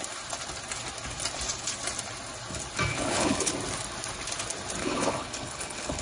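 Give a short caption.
Oil sizzling and crackling in a pan as vegan duck pieces fry gently.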